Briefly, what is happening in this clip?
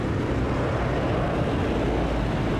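Boeing 737-800's twin jet engines running with a steady, loud roar.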